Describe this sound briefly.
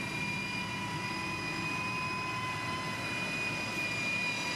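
SANY motor grader's diesel engine running steadily as its blade spreads gravel, with a steady high-pitched whine over the engine note.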